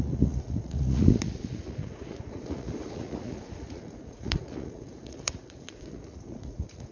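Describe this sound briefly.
Wood campfire burning, with scattered sharp crackles and pops over a low rushing rumble.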